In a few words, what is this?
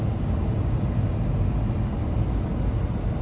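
car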